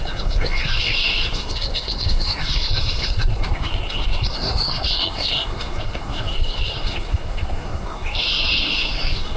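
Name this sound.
songbird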